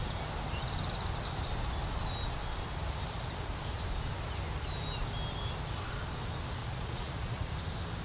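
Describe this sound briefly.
Crickets chirping in a steady, rapid, even pulse.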